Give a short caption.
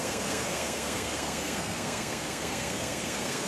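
Ocean surf.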